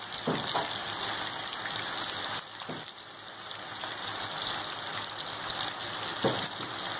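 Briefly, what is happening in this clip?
Chicken pieces deep-frying in hot oil in a non-stick pan: a steady sizzle of bubbling oil, with three short knocks spread through it.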